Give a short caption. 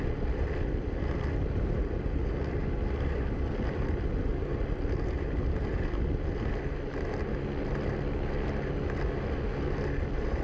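Quicksilver ultralight's engine and pusher propeller running at a steady cruise setting in low flight.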